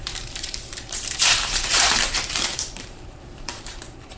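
Trading-card pack wrapper crinkling as it is handled and torn open, with cards rustling against each other, loudest about one and a half to two and a half seconds in.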